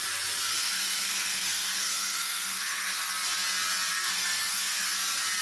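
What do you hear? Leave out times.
Four-side moulder with splitting saw cutting a rough timber board as it feeds through, its spinning cutterheads making a loud, steady, hissing machining noise.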